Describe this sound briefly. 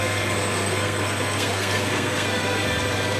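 Muller Martini Bravo Plus saddle stitcher running with a steady mechanical hum: a strong low drone under a faint high whine.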